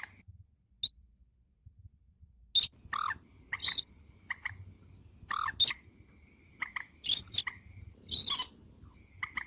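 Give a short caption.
Recorded lure calls of wetland rails, the sintar crake mixed with mandar and other marsh birds, played to draw birds into a night net. Rapid sharp call notes repeat over a steady high trill.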